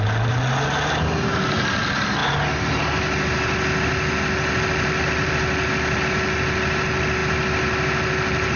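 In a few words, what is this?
diesel engine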